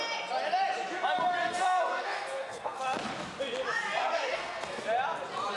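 Voices calling out loudly during a Kyokushin karate fight, with a few sharp thuds of strikes landing, about one, one and a half and two and a half seconds in.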